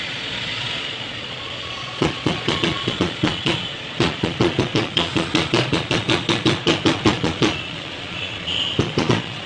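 A plastic laser toner cartridge is knocked repeatedly against the tabletop, knocking loose toner out of it. The sharp knocks come in a rapid run of about four a second, with a short break early on, and two more come near the end.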